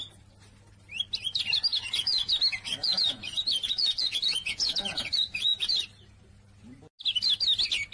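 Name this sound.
white-eye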